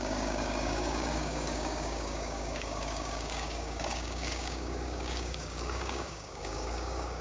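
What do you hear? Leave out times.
Caterpillar 518 grapple skidder's diesel engine working as it drags a log, its note rising and falling with the load, with scattered cracks of breaking wood and brush later on.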